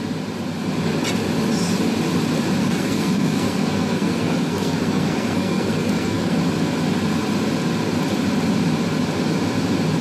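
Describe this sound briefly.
Steady low rushing noise at the stove as a shrimp and potato stir-fry cooks in a frying pan. A few light knocks of a wooden spatula on the pan.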